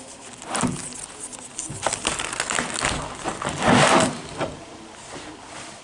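Handling noise from a spiral-bound photo album with plastic-sleeved pages: a scatter of clicks and crinkles, with a louder rustle about four seconds in as a page is moved.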